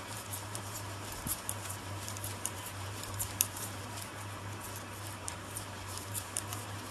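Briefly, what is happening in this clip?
Knitting needles clicking faintly and irregularly as plain knit stitches are worked, over a steady low hum.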